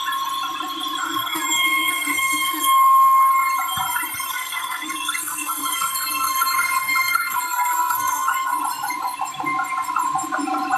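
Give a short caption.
Sawmill band saw cutting through a large log: a loud, steady whine whose pitch shifts now and then as the blade works through the wood.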